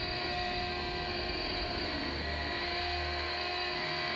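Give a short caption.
RC helicopter's motor and rotor heard from a camera mounted on the helicopter: a loud, steady whine of several tones over a rushing noise.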